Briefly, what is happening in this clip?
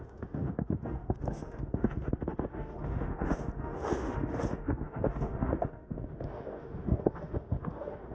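A fly reel being wound in by hand while a hooked fish is played, with dense, irregular clicking and rubbing from the reel and rod, mixed with wind buffeting the microphone.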